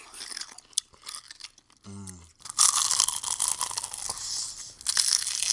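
Close-miked biting and crunching, ASMR-style: teeth going into pickles and then crisp fried chicken, with a short hum of a voice about two seconds in and dense crackly crunching after it.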